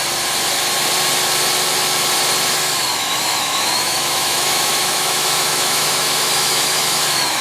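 Countertop blender puréeing a jarful of leek and potato soup: the motor runs at a steady whine, dips in pitch briefly about three seconds in, and starts to slow near the end.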